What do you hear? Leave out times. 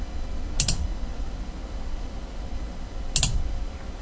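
Computer mouse clicking.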